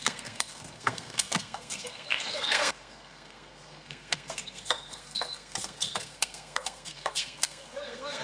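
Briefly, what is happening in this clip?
Table tennis rallies: the celluloid ball clicking sharply and irregularly off the bats and the table.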